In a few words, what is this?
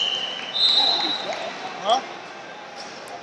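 whistle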